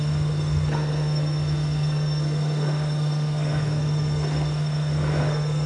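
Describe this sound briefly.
Low steady electrical-type hum with an even background hiss, with a few faint ticks scattered through it.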